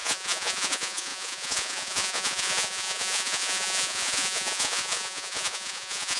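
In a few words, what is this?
whisk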